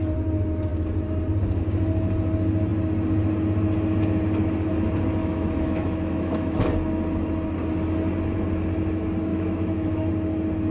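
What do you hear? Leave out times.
Ponsse forestry harvester working: a steady diesel engine drone under a constant high hydraulic whine.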